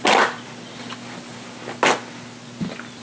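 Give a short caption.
Hands working plastic Easter eggs into a woven basket packed with candy bags.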